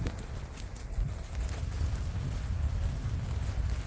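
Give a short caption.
Street ambience on a walk: footsteps on paving over a steady low rumble of wind on the microphone.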